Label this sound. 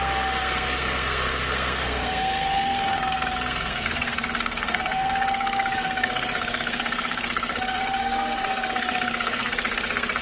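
siren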